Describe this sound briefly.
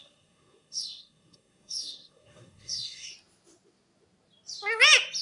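Indian ringneck parakeet calling.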